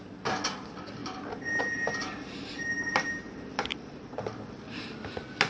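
Damp cloth wiping the black plastic lid of a canister vacuum cleaner: soft rubbing with scattered light knocks of handling, and two brief high-pitched squeaks about two and three seconds in.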